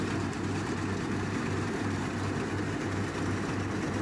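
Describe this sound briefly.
Rice combine harvester running steadily while cutting rice: a continuous engine hum with a pulsing low beat under a broad mechanical clatter, gradually fainter as the machine moves away.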